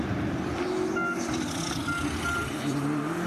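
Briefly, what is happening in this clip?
Racing car engines at high revs on track, repeatedly climbing in pitch and dropping at each gear change, with several cars sweeping past.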